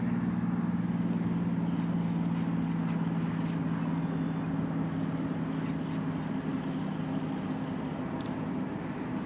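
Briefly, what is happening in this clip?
An engine running steadily at a distance, a low hum holding a few steady tones over a broad hiss.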